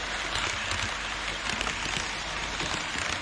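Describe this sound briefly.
Wheels of a passing HO scale freight train (container flat cars and tank cars) rolling over KATO Unitrack, a dense fast clicking and rattling.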